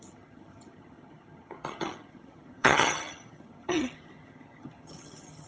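A few clinks and knocks of tableware on a wooden table, the loudest a sharp knock about three seconds in, with another about a second later.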